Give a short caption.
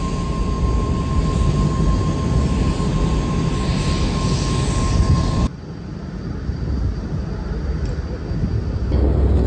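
Jet airliner engines running, a steady whine over a broad rushing noise.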